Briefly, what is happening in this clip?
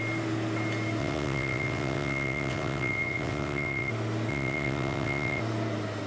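Komatsu PC210LC excavator's diesel engine running under working load.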